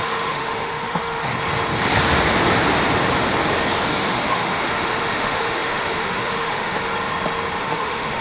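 Surf washing steadily on the beach with a faint steady hum underneath; a wave swells up about one and a half seconds in and slowly dies away.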